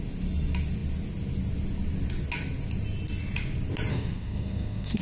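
Mustard seeds spluttering in hot oil in a kadai: scattered small pops, with two sharper ones about three and a half and five seconds in. The popping shows the oil is hot enough for tempering.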